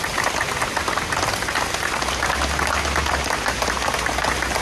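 Crowd clapping steadily, with the low hum of a slowly passing car engine for a second or so in the middle.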